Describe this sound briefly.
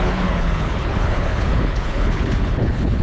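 Wind buffeting the microphone of a moving rider.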